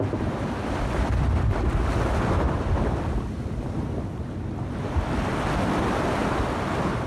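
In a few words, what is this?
ocean waves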